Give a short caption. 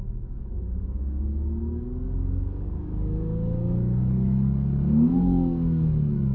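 Nissan Skyline 400R's 3.0-litre twin-turbo V6 heard from the driver's seat through a NISMO titanium sports muffler, revved in place.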